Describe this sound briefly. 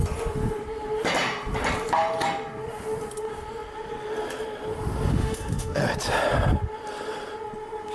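Smith machine loaded with weight plates.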